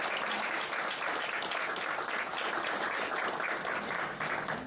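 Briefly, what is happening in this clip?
An audience applauding steadily.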